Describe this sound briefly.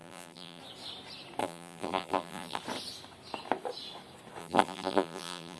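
Thin plastic bicycle mudguard being flexed and rolled by hand: a scattered series of crackles and pops.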